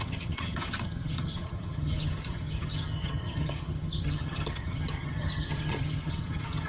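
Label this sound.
rooster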